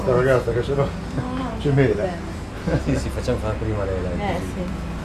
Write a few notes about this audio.
ambience of the small bar, wooden walls, people ordering some meals, radio and refrigeration fans on the background. (xy: Sony PCM-D100)